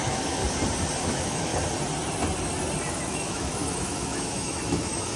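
Steady jet aircraft noise on an airport apron: an even rush with a low rumble underneath.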